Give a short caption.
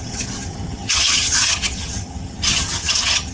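A pastry brush greasing the sides of a round, paper-lined cake tin with vegetable oil: short bursts of scratchy rustling and crinkling of the baking paper with each stroke, with pauses between them.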